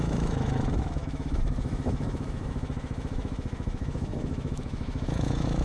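Hawk 250's single-cylinder engine idling with a fast, even putter, then picking up again near the end as the motorcycle pulls away.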